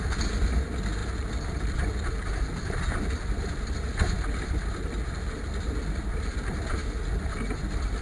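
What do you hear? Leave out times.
IMT 539 tractor's three-cylinder diesel engine running steadily under load while pulling a harrow.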